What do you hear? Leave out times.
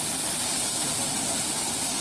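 Steady, loud hiss of a fire hose's water jet spraying onto a burnt-out scooter, with steam coming off the doused wreck.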